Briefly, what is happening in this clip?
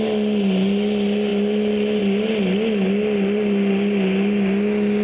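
Diesel pickup truck engine at full throttle pulling a weight-transfer sled.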